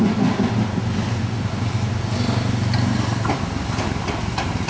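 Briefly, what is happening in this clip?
Harz narrow-gauge steam tank locomotive (class 99.72 2-10-2T) running light and drawing near.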